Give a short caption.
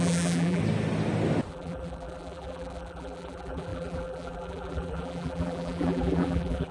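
Large firefighting helicopter with a water bucket slung beneath flying low overhead: loud rotor and turbine noise, its tone sliding down in pitch as it passes.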